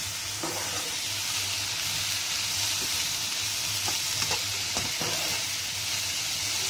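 Chopped vegetables sizzling steadily as they are stir-fried in a nonstick wok, with a metal spoon clicking and scraping against the pan several times as it tosses them.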